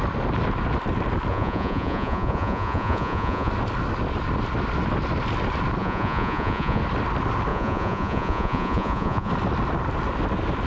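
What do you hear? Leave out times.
Electric scooter ridden fast on a dirt trail: wind rushing over the microphone and tyre rumble, with a steady whine.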